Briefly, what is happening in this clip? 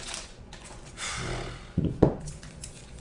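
Hands handling a foil trading-card pack and hard plastic card holders.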